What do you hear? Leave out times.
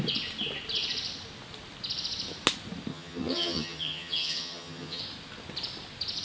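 Rustling and knocking as gear is handled at a backpack, with a couple of sharp clicks, under a high trilling animal call that repeats over and over from the forest.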